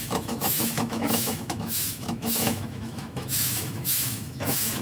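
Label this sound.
scraping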